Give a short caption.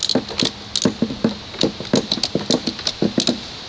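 Ratchet strap being cranked tight.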